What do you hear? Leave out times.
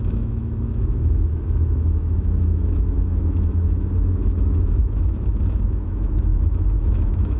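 Car engine and tyre noise heard from inside the cabin while driving: a steady low rumble with a faint engine hum that shifts in pitch with speed.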